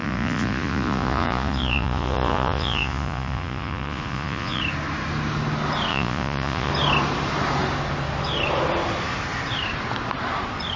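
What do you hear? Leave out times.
Carolina wrens at the nest.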